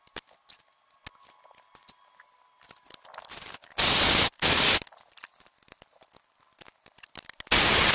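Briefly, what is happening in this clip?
Cordless ratchet running in several short bursts, spinning down the bolts that join the crankcase halves of a Porsche 996 flat-six before they are torqued.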